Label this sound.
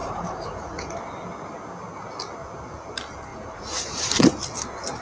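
knock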